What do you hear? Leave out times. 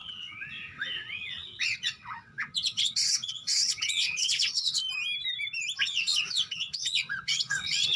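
Oriental magpie-robin (kacer) singing in fighting mood: a rapid, almost unbroken stream of varied whistles, trills and chirps.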